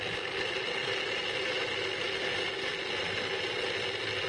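Electric mini food chopper's motor running steadily at one even pitch, its blade chopping parsley leaves.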